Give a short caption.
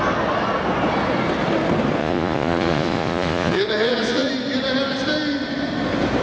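Crowd noise and indistinct voices in a large indoor arena: a steady, echoing wash of sound.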